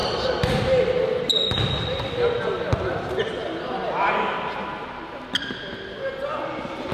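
Basketball bouncing on a hardwood gym floor as a player dribbles, a few sharp knocks at uneven spacing, with faint voices in the background of a large gym.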